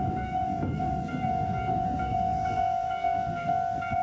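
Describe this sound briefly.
Railway level-crossing alarm ringing.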